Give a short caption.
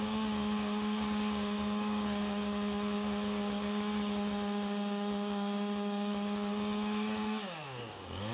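Stihl MS 391 two-stroke chainsaw revving briefly and dropping back to idle.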